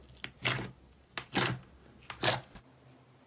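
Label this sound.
slime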